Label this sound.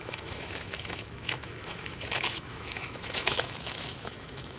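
rustling leaves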